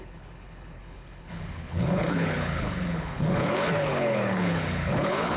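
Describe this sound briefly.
Audi RS4 B8's 4.2-litre V8 idling.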